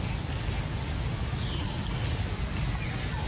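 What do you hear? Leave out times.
Forest ambience: a steady high-pitched insect drone with scattered short bird chirps over a low steady rumble.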